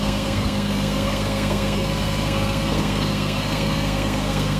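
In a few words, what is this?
tractor engine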